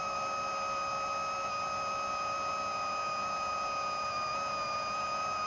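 FPV quadcopter's brushless motors (Racerstar AirB 2514 1498KV) spinning 7-inch HQProp 7040 propellers in cruise flight, heard from onboard as a steady high whine with several overtones over a hiss. The pitch rises a little near the end.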